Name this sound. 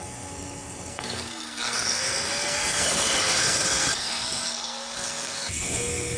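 angle grinder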